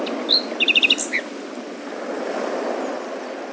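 A songbird chirping over a faint, steady background hiss: one rising chirp, then a quick run of about five short high notes and a falling note, all about half a second in.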